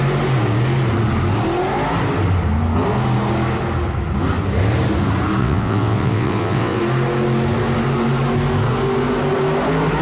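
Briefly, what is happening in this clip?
Monster truck engines in an indoor arena.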